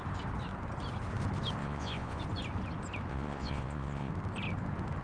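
Outdoor backyard ambience: a steady low background noise with small birds chirping, a dozen or so short, quick falling chirps scattered through.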